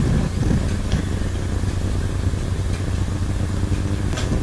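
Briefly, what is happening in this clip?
Steady low outdoor rumble with a few faint clicks, picked up on location.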